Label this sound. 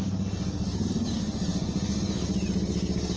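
engine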